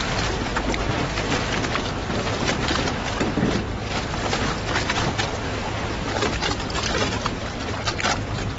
Soundscapes > Urban
Venise Gondola Lapping water
Small waves create splashes against gondolas, on a shore of Venice near San Marco's Square, Venice, Venice, winter 2025 in the morning. The evergoing shuttles make some low rumble in the background. AB omni stereo, recorded with 2 x EM272 Micbooster microphones & Tascam FR-AV2